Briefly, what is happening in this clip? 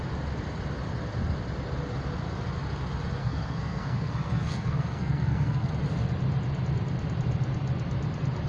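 Steady low vehicle rumble.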